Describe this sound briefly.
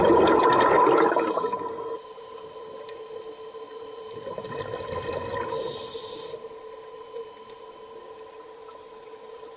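Underwater, a twin-thruster diver propulsion scooter runs with a steady motor whine.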